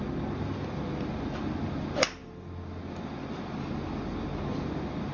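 A golf club strikes a ball once, a single sharp crack about one and a half seconds in, over a steady background hum.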